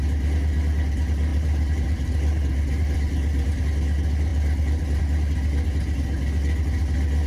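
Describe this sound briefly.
Loud, steady, low-pitched machine drone that holds an even level and pitch throughout, with no revving or breaks.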